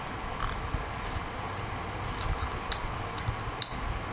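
A person chewing a mouthful of food eaten by hand, with scattered wet mouth clicks over a low rumble.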